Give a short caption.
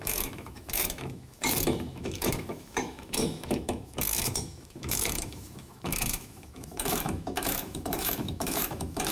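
Hand ratchet with a 17 mm socket clicking in runs of quick strokes as it tightens a carriage bolt nut on a steel rack bracket.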